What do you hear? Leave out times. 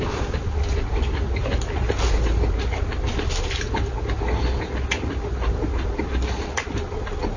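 Close-up eating sounds of a man biting and chewing raw lettuce leaves: crisp crunches and wet munching at irregular intervals over a steady low hum.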